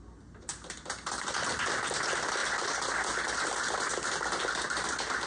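Audience applauding. It starts about half a second in, swells quickly and keeps going steadily.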